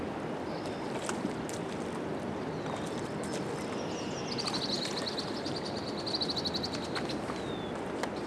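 Shallow river water rushing steadily over rocks, with a hooked smallmouth bass splashing at the surface a few times. About halfway through, a bird gives a rapid high trill lasting close to three seconds.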